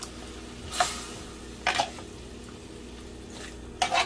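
Raw chicken thighs laid into a pot of cooking onions and sofrito with metal tongs: three short, soft squishes and clicks, at about a half, one and a half and three and a half seconds in, over a faint background.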